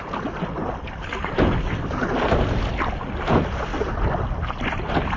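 Kayak paddle strokes splashing through choppy sea water, a loud rushing wash with an irregular splash every second or so, and wind buffeting the microphone.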